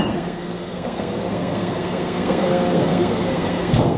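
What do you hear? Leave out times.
Amada TP-110C 110-ton C-frame mechanical press running on a test run.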